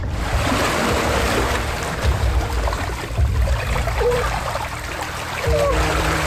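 Small sea waves washing and splashing over shoreline rocks, a steady wash of water that swells about half a second in.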